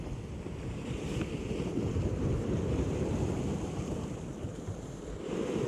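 Sea waves washing against a rocky shore, with wind buffeting the microphone; a wave surges louder near the end.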